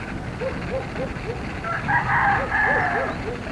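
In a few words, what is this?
rooster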